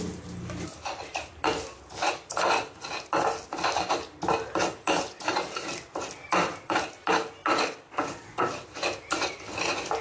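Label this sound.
mortar and pestle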